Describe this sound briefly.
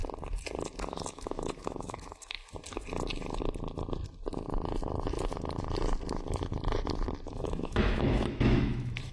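A kitten chewing and tearing at a raw tomahawk steak: a quick, irregular run of wet clicks and smacks.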